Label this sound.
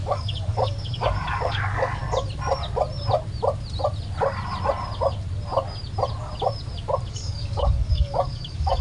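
chicken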